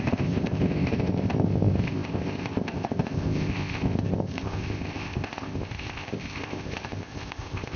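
Wind buffeting the microphone: a steady, rumbling noise with many small clicks and pops scattered through it.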